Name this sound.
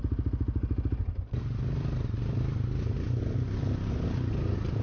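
ATV engine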